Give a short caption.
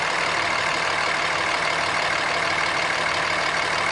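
Cummins 5.9L 24-valve inline-six turbo diesel in a 2005 Ram, fitted with a Fluidampr viscous crankshaft damper, idling steadily.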